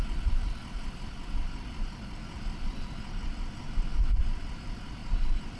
The College of New Jersey, Pennington Road, Ewing Township, NJ, USA - Outside ambience Next to the AIMM Building at TCNJ
Outside ambience, a truck is running next to the student center. Crickets are chirping